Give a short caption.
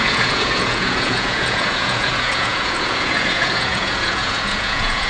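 Model railway trains running on the layout: a steady whir and rumble of loco motors and wheels on the track.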